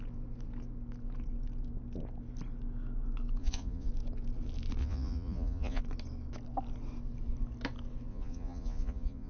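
Close-miked eating of a Korean corn dog: biting into the crisp fried coating and chewing, with many sharp crunches, the loudest about seven and a half seconds in.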